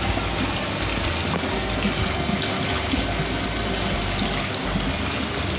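Water running steadily in an indoor koi fishing pond, a constant trickling and pouring without breaks.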